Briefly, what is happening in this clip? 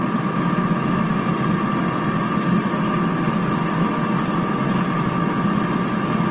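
Power XL air fryer running, its fan giving a steady whirring hum with a constant whine, while it cooks chicken wings.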